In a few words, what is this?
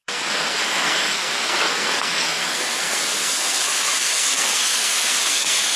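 waterfall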